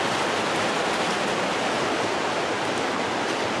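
Mountain creek running fast and high after a day of rain: a steady rush of water.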